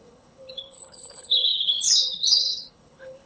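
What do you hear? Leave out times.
Songbirds chirping and singing in quick, high phrases with short pauses, over a faint steady hum.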